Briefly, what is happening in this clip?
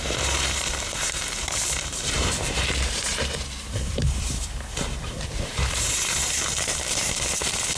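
Pressed blocks of black iron oxide powder being crushed, crunching and crumbling in dense, irregular crackles over soft low thuds.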